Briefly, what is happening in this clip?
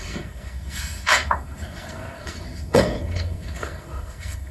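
Handling knocks over a low steady hum.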